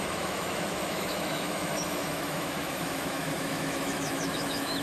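JCB Fastrac tractor's engine running steadily while the tractor pulls a plough through the field, a continuous even drone with a low hum.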